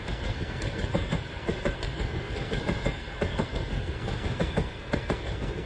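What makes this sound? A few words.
passenger train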